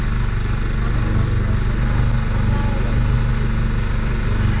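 Suzuki Samurai rock crawler's engine idling steadily while the vehicle sits stopped on the rocks.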